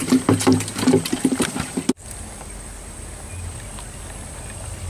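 Close rustling and sharp clicking handling noises for about two seconds as a hook is baited among tall grass. Then an abrupt cut leaves only a faint, steady outdoor background by the water.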